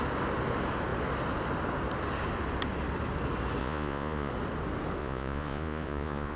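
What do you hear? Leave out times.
Distant city traffic noise.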